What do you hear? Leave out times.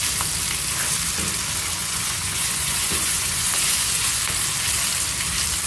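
Stuffed green chillies sizzling in oil in a small non-stick pan over low heat, with a steady frying hiss. A spoon stirs and turns them, giving a few light clicks against the pan.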